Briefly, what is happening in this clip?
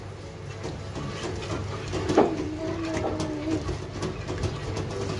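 Spatula stirring thick curry gravy in a nonstick pot.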